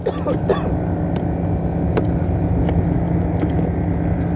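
Small boat's engine running at idle, a steady low drone, with a few sharp clicks.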